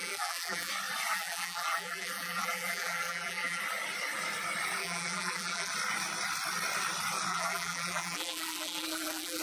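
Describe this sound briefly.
Green cowpeas with onion and tomato sizzling and simmering wetly in a nonstick kadai, with light clicks and scrapes of a ladle against the pan.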